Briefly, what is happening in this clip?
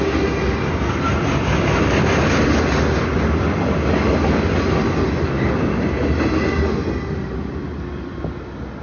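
Freight train flatcars loaded with long steel rail rolling past: a steady rumble of steel wheels on the track with clickety-clack.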